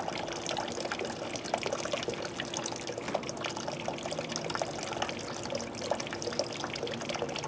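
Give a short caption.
Water from a swimming pool trickling and splashing steadily, with a faint steady hum underneath.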